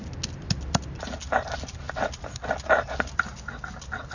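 Garlic cloves being crushed on a stone grinding slab with a stone muller (shil-nora). Sharp cracks as the cloves break open, then from about a second in a fast rhythm of gritty rocking strokes, about four a second.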